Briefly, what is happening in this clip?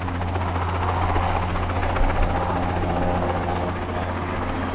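Westland Wessex helicopter flying past, its rotor beating rapidly and steadily under a steady engine whine.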